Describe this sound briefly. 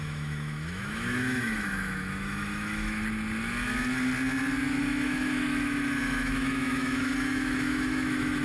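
Arctic Cat snowmobile engine working hard through deep powder.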